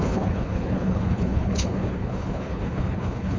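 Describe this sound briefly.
Keikyu New 1000 series electric train running, heard from inside a passenger car: a steady rumble of wheels on rail with a low hum.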